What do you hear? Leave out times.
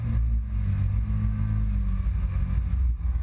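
Kawasaki Teryx side-by-side's V-twin engine pulling hard over sand dunes, its pitch rising and falling as the throttle opens and eases, over a steady rush of wind and driving noise.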